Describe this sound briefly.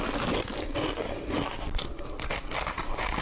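Close-miked biting and chewing of soft, snow-like ice: dense, continuous crunching and crackling of packed ice crystals.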